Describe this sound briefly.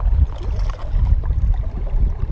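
River water rushing and sloshing close to the microphone, with wind buffeting it as a low, uneven rumble, and a few sharp knocks of handling.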